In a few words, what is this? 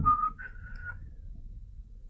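whistling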